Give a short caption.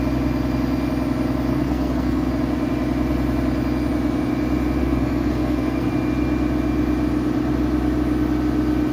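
Boat engine running steadily while under way, heard from on board as a loud, even drone with a strong steady hum.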